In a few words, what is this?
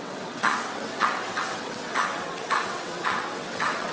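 footsteps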